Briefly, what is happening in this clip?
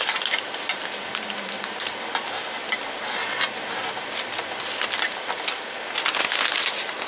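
A sheet of paper being folded and creased by hand for an origami crane.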